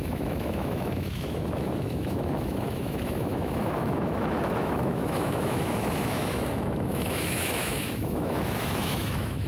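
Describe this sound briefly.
Wind rushing over a phone's microphone while skiing downhill, with the skis scraping and hissing over packed snow.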